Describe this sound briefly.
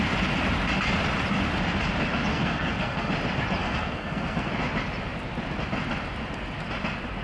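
CFR LDH diesel-hydraulic locomotive passing at the head of a freight train of tank wagons.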